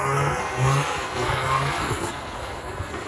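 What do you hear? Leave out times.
1977 Ski-Doo Olympic 340 snowmobile's two-stroke engine revving up and down as it is ridden, its pitch rising and falling again and again.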